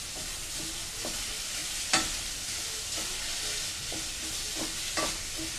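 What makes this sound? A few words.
frying rice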